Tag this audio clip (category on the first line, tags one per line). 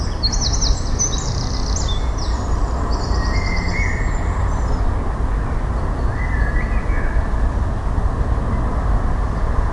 Soundscapes > Nature
raspberry-pi
natural-soundscape
meadow
field-recording
soundscape
phenological-recording
nature
alice-holt-forest